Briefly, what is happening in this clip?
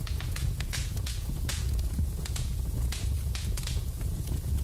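Fire crackling: sharp pops and snaps scattered irregularly over a low, steady rumble of flames.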